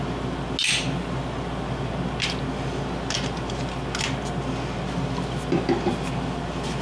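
A few scattered clinks and clicks of kitchen utensils against a glass mixing bowl, the loudest about half a second in, over a steady low hum.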